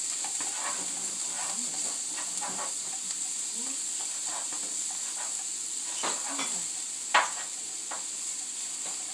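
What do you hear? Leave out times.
Cauliflower rice sizzling in butter in a frying pan as it is stirred with a spatula: a steady high hiss, with three sharp knocks of the spatula against the pan.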